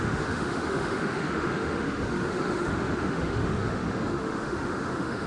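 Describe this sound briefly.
Stormy Black Sea surf breaking and washing up a sandy beach, with strong wind buffeting the microphone. The hiss of the wash swells each time a wave runs in, over a constant low rumble.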